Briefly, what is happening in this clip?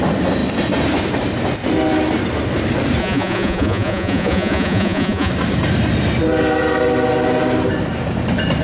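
Loaded freight cars, tank cars and boxcars, rolling past close by: a steady rumble with the clickety-clack of steel wheels over rail joints. A few short pitched tones rise out of the noise, the clearest late on.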